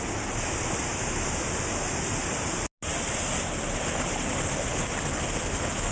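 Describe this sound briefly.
River rapids rushing over rocks, a steady loud rush of water.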